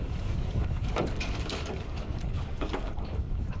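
Wind buffeting the microphone on an open boat at sea, a steady low rumble, with the sea washing against the hull. A few brief sharp knocks or splashes stand out at about one, one and a half, and three seconds in.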